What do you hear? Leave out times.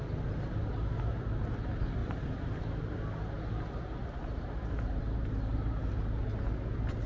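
Steady city-street ambience: a continuous rumble of traffic on the road alongside, with faint voices mixed in.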